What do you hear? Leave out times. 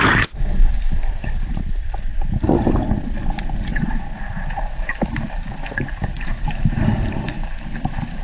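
Muffled water sound heard from underwater: an uneven low rushing and gurgling of moving water.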